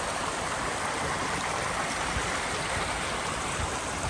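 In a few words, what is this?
waterfall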